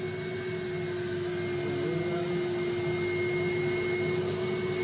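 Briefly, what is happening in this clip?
Vacuum motor of a portable hot-water carpet extraction machine running steadily with a constant whine.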